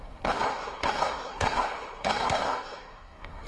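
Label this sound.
pistol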